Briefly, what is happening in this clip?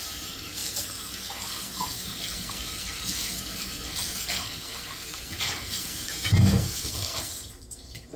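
Kitchen faucet running into a stainless steel sink as a cup is rinsed out.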